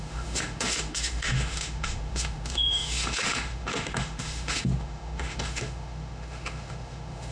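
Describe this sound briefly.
Tarot cards handled on a tabletop.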